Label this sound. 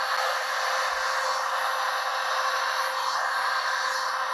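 heat gun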